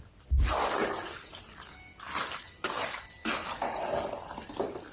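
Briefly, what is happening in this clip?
Wooden spatula stirring and folding saucy pasta in a nonstick pan: irregular wet squelches with occasional knocks of the spatula against the pan.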